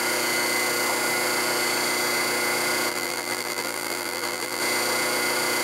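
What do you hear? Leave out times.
Taig benchtop lathe running at a steady speed: an even motor hum with several steady high whining tones, while an abrasive pad is held against the spinning brass workpiece.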